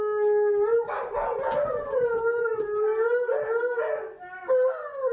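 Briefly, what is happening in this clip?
Siberian huskies howling.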